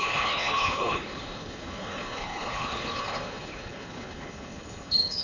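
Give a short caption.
Red deer stag roaring in the rut.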